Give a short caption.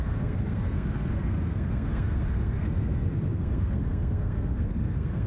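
Loud, steady wind buffeting on the microphone of a camera moving at road speed: a dense low rumble, with vehicle and road noise under it.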